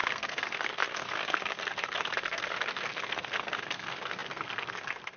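Applause: many hands clapping in a dense, even patter that fades away near the end.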